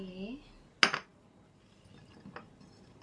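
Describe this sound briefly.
Kitchenware handled on a tiled counter.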